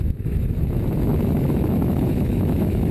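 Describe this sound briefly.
Loud, steady rush of wind and propeller-engine drone from a small plane in flight, picked up from outside the fuselage underside.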